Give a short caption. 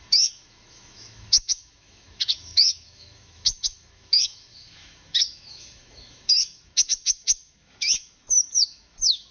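Male sunbird (kolibri ninja) singing in a rapid string of sharp, high chirps and quick trilled phrases.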